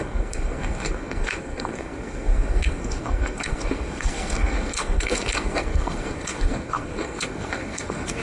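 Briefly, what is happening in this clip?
A person biting and chewing peeled citrus fruit: faint wet chewing and many small mouth clicks.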